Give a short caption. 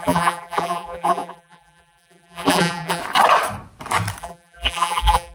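Packaging being handled while unboxing: a paper sheet rustling, a cardboard box being opened, and bubble-wrap and plastic bags of accessories crinkling, in irregular bursts with short pauses.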